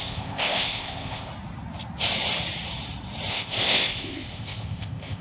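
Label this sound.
leaves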